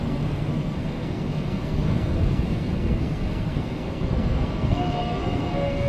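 Passenger train coaches rolling along the rails past a station platform: a steady rumble of wheels on track. From about four and a half seconds in, a short tune of held notes at different pitches sounds over it, like a station chime.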